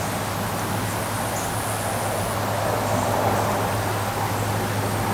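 Evening outdoor ambience: insects chirring faintly and high over a steady low hum of distant traffic, with distant engine noise growing louder near the end.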